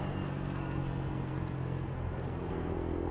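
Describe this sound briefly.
Yamaha Sniper 150's single-cylinder four-stroke engine running through an aftermarket MVR1 power pipe exhaust while riding.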